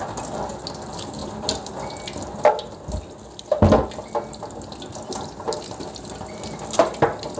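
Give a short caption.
Tap water running into a stainless steel sink and splashing over galangal being scraped clean with a knife, with scraping clicks and a few knocks.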